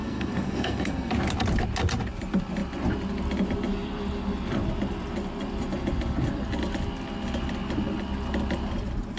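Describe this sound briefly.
Outboard motor running steadily at trolling speed.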